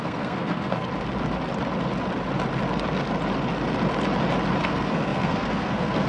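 Pouring rain falling on a car's roof and windows, heard from inside the car as a steady hiss.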